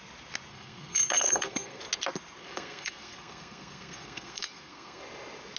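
Smith & Wesson 686 .357 Magnum revolver being handled with its cylinder open: a cluster of metallic clicks and clinks with a brief ringing note about a second in, then a few single clicks.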